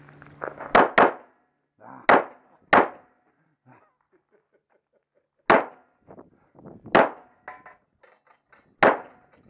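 Handgun shots fired one at a time on a shooting course: a quick pair about half a second in, then single shots spaced about one to two seconds apart, about seven in all, with one more right at the end.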